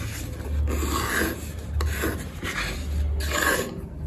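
Pencil compass drawing a circle on a plywood disc: the pencil lead scratches over the wood in a series of short scratchy strokes.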